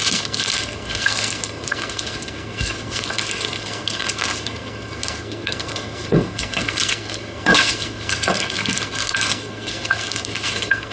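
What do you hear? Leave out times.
Wooden rolling pin rolled over dough between sheets of parchment paper: the paper rustles and crinkles under the pin.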